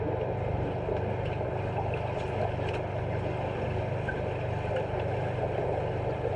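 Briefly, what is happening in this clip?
Steady underwater drone of a swimming pool heard from below the surface: a low hum with rushing water noise, sprinkled with faint clicks and knocks from the players' play and bubbles.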